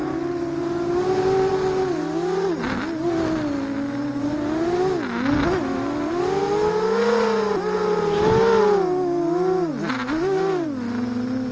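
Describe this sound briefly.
ZMR250 racing quadcopter's brushless motors and propellers whining, heard from on board the craft, the pitch swooping up and down constantly with throttle changes, with a few short clicks.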